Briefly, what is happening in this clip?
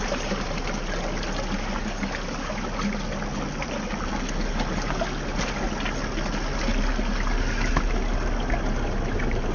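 Stream water running steadily over rock.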